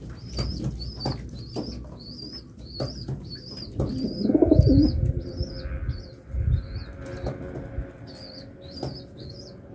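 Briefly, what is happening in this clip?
Fancy pigeons bathing in a shallow tray of water, wings flapping and splashing in short flurries.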